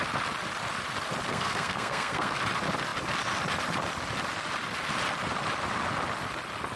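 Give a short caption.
Wind buffeting the microphone over small surf washing up the beach: a steady rushing noise that swells now and then.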